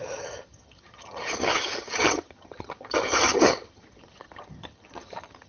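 Close-miked eating of rice and nettle dal by hand: soft squelching as the wet rice is mixed on the plate, then two loud wet mouth noises about one and a half and three and a half seconds in as a handful goes into the mouth, followed by quiet chewing.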